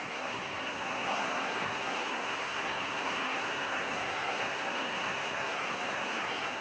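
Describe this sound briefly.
Steady rush of a shallow, fast river running over boulders, an even water noise throughout.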